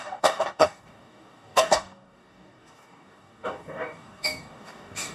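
Loud, sharp knocks and clatter of hard kitchenware against a frying pan and stovetop while butter and oil go into the pan. There are four in the first second, two close together about two seconds in, then after a short lull four more spread through the end.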